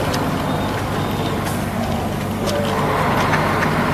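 Truck engine and road noise heard from inside the cab while driving along at steady speed: an even low hum with tyre noise.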